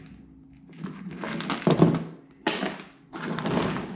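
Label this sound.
chain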